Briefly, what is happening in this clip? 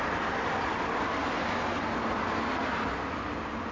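Passing road traffic: a steady wash of tyre and engine noise that swells and fades.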